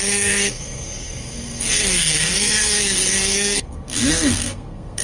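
Handheld rotary tool with an abrasive cut-off disc grinding the steel jaws of pliers. A high hiss of disc on metal runs over the motor's steady whine, which dips in pitch as the disc bites. The grinding comes in two spells, about one and two seconds long, with a short lift between, then the motor's pitch swings up and down in brief spurts.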